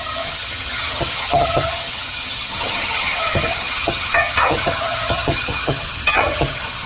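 A hand mixing raw mutton into fried onions, green chilies and spices in an aluminium pot, with wet squishing of meat and a light sizzle from the hot pan. Short clicks and taps run through it.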